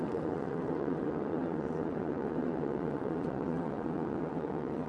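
Airbus A320 in flight, heard from inside the cabin over the wing: a loud, steady rush of engine and airflow noise with no change.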